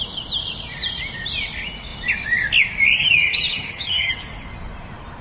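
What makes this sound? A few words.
bird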